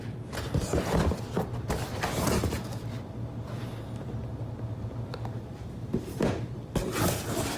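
Cardboard packaging being handled: scattered knocks and scrapes as a box is moved about, then a stretch of rustling from the carton's flaps and packing material near the end.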